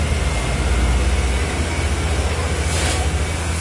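A motor running steadily, with a low rumble and a constant hiss, and a short louder burst of hiss about three seconds in.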